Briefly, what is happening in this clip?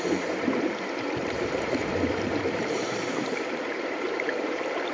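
Underwater ambience recorded on a scuba dive: a steady rushing water noise.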